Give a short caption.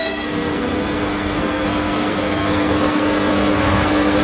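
Electric locomotive pulling a passenger train away from a station, its traction motors humming in steady tones and growing louder as it nears and passes.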